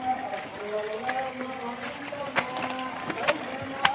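A voice chanting or singing in long held notes that step from pitch to pitch, with scattered sharp clicks and knocks over it.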